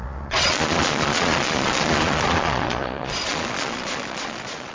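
Mk 38 deck gun's 25 mm M242 Bushmaster chain gun firing in bursts of about four shots a second, with a brief pause about three seconds in. The firing fades out near the end.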